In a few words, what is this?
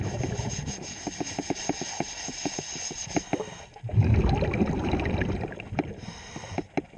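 diver bubbles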